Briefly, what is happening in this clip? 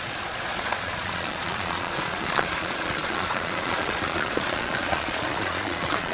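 Water running steadily, an even rushing that grows a little louder.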